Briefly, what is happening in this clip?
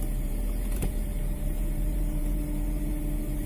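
Boat engine running steadily.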